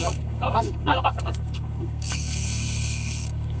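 Fishing reels under load in a fight with a hooked fish: ratcheting as the handles are cranked, with spells of hissing drag as line is pulled out, over the steady low hum of the boat's engine. Faint voices in the first second or so.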